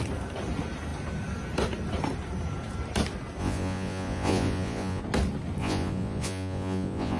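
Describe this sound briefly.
Machete chopping dried coconut palm frond stalks into firewood.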